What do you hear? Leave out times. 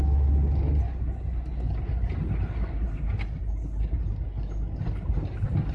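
GAZelle van driving, heard from inside the cab.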